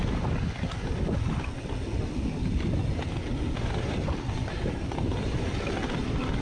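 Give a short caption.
Wind buffeting the camera microphone over the rumble of mountain bike tyres on a dirt trail, with scattered clicks and rattles from the bike during the descent.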